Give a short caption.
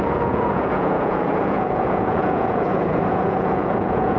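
Go-kart engine running at speed on track, its pitch rising and falling as the throttle changes, under a heavy, steady rough noise.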